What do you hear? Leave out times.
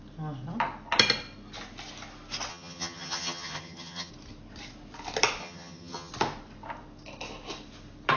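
Kitchen utensils clinking and scraping against a glass mixing bowl and dishes, in irregular clusters of short clatter. A faint steady hum runs beneath.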